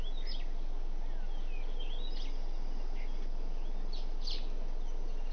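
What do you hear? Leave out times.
Birds chirping in short scattered calls over a steady low hum.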